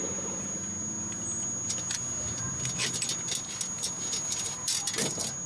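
Metallic clicks and clinks from a refrigeration gauge manifold and hose fittings being handled, several of them from about two seconds in, over the steady low hum of a running machine.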